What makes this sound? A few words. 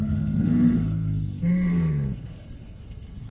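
goose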